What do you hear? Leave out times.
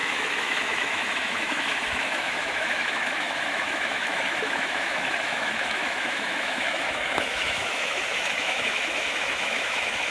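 Shallow rocky mountain stream running over stones and small cascades, a steady even rush of water.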